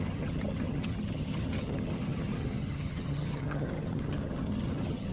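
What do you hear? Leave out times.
A steady low engine drone that runs on without a break, its pitch swelling and easing slightly now and then.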